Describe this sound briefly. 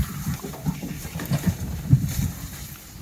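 Sri Lankan elephants feeding on grass: irregular low thuds and rustling as they pull up and work the grass clumps.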